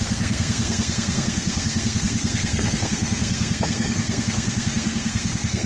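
A small engine running steadily at idle, an even, fast thudding of about a dozen beats a second.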